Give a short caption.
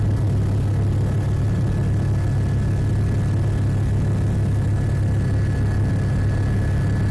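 Helicopter in flight heard from inside the cabin: a loud, steady drone of rotor and turbine with a strong low hum and a faint high whine over it.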